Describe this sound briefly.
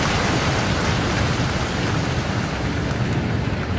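Steady rain pattering on a window pane, a dense even hiss of drops.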